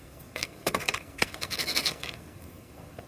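A wooden toothpick being pushed into a small plywood model-kit part on a cutting mat: a run of light clicks and scratches of wood on wood, dying away about halfway through.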